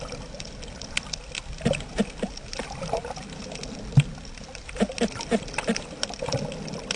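Underwater sound picked up by a submerged camera: water gurgling and bubbling, with many scattered sharp clicks and short low blips.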